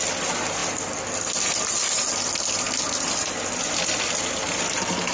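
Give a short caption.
A stream of running water gushing into a plastic bottle as it is filled, with splashing.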